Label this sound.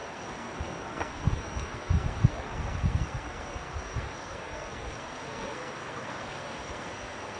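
ambient noise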